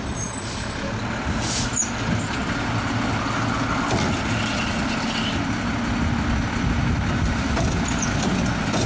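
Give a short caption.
Front-loading garbage truck with a cart-tipping carry can running steadily with a constant whine, while carts and a bulky plastic crate bang and clatter into the can many times.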